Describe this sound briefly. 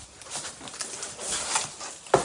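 Cardboard box being opened and handled: flaps pulled and cardboard scraping and rustling as a porcelain toilet tank lid is slid out, with a few sharp knocks and clicks along the way.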